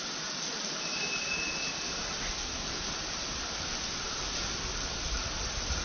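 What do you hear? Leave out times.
Steady hiss of rain falling.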